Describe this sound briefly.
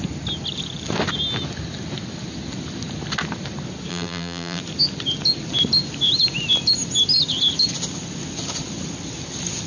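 Small birds chirping in clusters of quick high notes over a steady low background rumble, with a few sharp clicks scattered through.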